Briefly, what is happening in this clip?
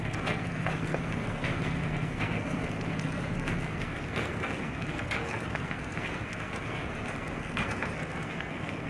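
Heavy rain and hail falling hard on grass and pavement: a loud, steady hiss of impacts.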